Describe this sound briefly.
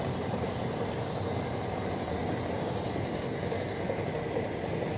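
Steady running noise of a spray-painting rig: a motor hum under the hiss of compressed air through a gravity-feed paint spray gun, with no break.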